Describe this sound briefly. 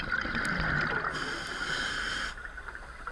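Scuba diver breathing through a regulator underwater.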